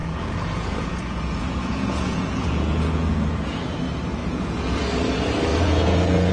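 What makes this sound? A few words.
car engine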